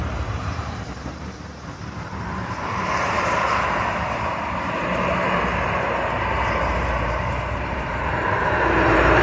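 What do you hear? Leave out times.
Outdoor rushing noise that swells and fades several times, with a low rumble underneath.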